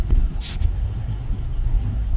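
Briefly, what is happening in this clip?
Car cabin noise while driving: a steady low engine and tyre rumble.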